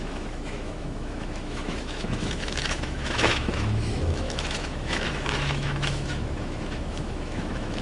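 Thin Bible pages rustling and being turned in several short flurries, the loudest about three seconds in, as the passage is looked up.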